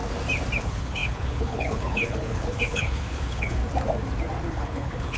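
Chickens cheeping and clucking faintly: many short high peeps scattered throughout, with one lower cluck about four seconds in.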